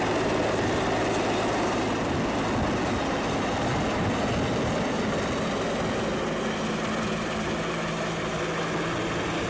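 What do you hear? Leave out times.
Bell 412 twin-turbine helicopter at take-off power, lifting off and climbing away: steady rotor noise under a high steady turbine whine.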